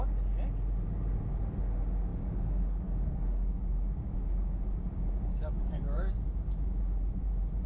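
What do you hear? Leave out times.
Steady low engine and tyre drone heard from inside the cabin of a V8 Toyota LandCruiser driving on a dirt road.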